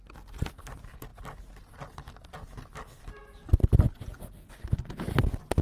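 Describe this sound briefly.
Rustling, scraping and loud irregular knocks as a collar-mounted camera is jostled and brushes against wood and rubble while the cat wearing it creeps under a timber pile.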